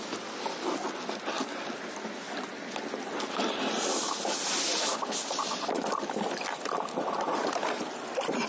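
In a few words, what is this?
handling noise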